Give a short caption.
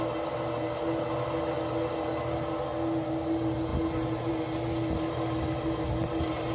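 Metal-cutting band saw running and sawing through a Dahon folding bicycle's frame tube: a steady motor hum under the hiss of the blade.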